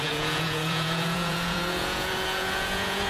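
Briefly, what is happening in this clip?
Skoda Fabia R5 rally car's turbocharged 1.6-litre four-cylinder engine at full attack, heard from inside the cabin.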